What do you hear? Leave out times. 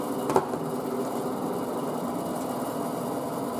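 Ryobi benchtop band saw running steadily.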